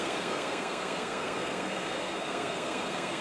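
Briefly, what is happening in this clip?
F-35 fighter jet in flight.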